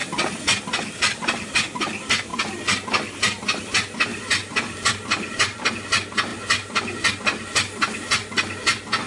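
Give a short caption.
Steam road locomotive under test steaming: steady steam hiss.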